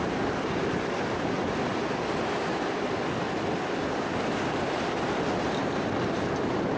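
Steady rush of sea surf and wind off choppy open water, with no distinct engine or other events standing out.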